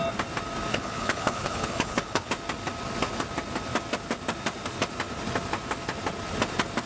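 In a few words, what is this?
machine gun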